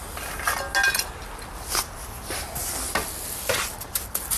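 Wet setting-bed mix of stone dust and Portland cement being scooped out of a wheelbarrow and worked with a trowel: gritty scraping and scuffing, with a sharp knock a little past three seconds.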